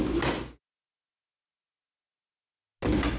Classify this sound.
Sound effects > Objects / House appliances